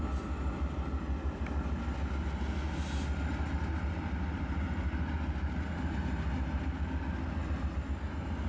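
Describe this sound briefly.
Norfolk Southern diesel freight locomotives running as they pull a train of autorack cars slowly past, a loud steady low engine drone.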